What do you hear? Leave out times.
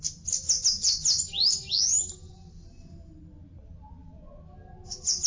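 Bananaquit singing two short bursts of rapid, high, sweeping notes.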